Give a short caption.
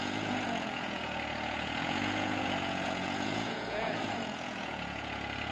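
Massey Ferguson 1035 tractor's three-cylinder diesel engine revving hard under load as the rear wheels spin in loose sandy soil with a seed drill hitched behind; the pitch rises and falls repeatedly.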